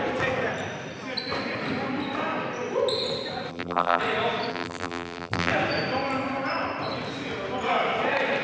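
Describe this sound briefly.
Sounds of a basketball game on a hardwood gym floor: many short, high sneaker squeaks, the ball bouncing, and players' voices calling out, all echoing in the large hall.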